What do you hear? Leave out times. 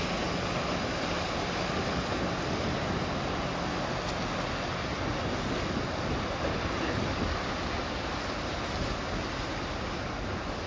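Pilot boat's engine running with a steady low hum as the boat passes at speed, over a constant rush of water from its bow wave and wake.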